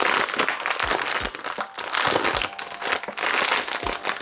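Shiny black foil bag crinkling and crumpling in the hands as a blind-box figure is worked out of it: a dense, irregular crackle.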